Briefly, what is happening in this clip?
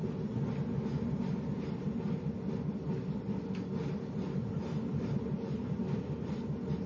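LiAZ-677M bus's V8 petrol engine idling steadily while the bus stands still, heard inside the cabin as an even low hum.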